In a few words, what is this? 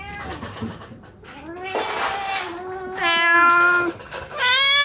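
cat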